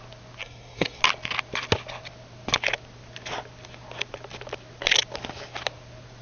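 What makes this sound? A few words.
plastic container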